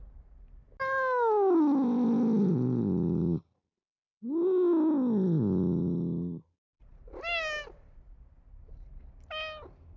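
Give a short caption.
Domestic cat meowing.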